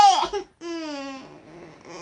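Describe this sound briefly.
Baby boy crying in protest at being told no.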